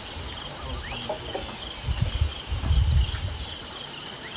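Steady chorus of insects, two constant high-pitched drones, with birds chirping briefly over it. Twice near the middle, a low rumbling buffet is the loudest sound.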